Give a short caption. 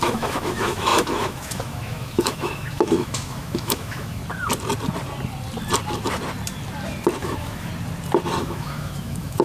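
A cleaver chopping cooked chicken parts on a cutting board.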